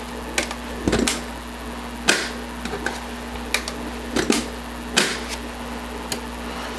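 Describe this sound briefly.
Irregular sharp clicks and clacks of a slim Compaq 5.25-inch floppy drive's metal eject mechanism being worked by hand. The mechanism is gummed up with old grease. There are about a dozen clicks, with a few louder clacks among them.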